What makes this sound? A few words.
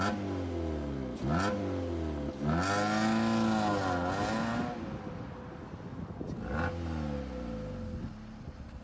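car exhaust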